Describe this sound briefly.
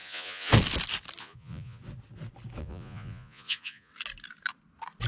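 Bacon sizzling in a skillet over a campfire.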